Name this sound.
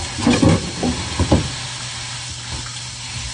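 food handling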